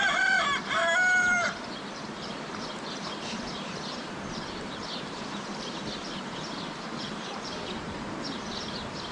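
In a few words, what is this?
rooster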